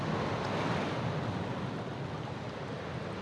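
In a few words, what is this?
sea waves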